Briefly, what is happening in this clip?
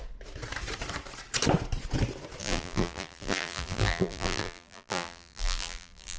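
Plastic-wrapped Panini Contenders Basketball card packs and their box being handled: packs pulled out of the box and stacked, with irregular sharp crinkling and rustling of the wrappers.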